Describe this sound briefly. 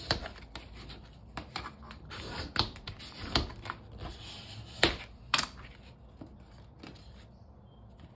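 Wooden creaser stick rubbed firmly along a folded paper plate to sharpen the crease.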